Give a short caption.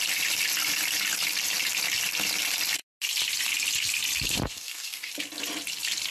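Whole spice-marinated quail deep-frying in hot oil.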